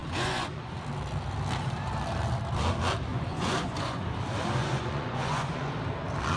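Monster truck's supercharged V8 engine revving hard, the pitch rising and falling with throttle as the truck drives, jumps a dirt ramp and lands, with repeated sudden surges.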